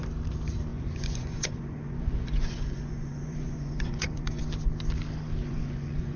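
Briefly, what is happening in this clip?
Electric trolling motor humming steadily at one pitch.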